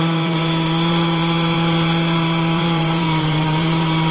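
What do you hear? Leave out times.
Stihl MS 440 two-stroke chainsaw running at full throttle, ripping lengthwise through a southern yellow pine log on an Alaskan chainsaw mill.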